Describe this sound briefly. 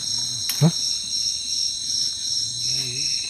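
Chorus of night insects trilling steadily at several high pitches, one of them pulsing quickly.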